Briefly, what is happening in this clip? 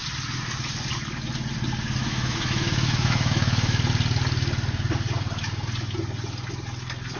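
Steady rush of rain water falling and running, with scattered small knocks.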